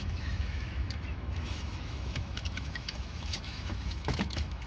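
Steady low rumble of a car's engine and road noise heard inside the cabin, with a few sharp clicks scattered through it.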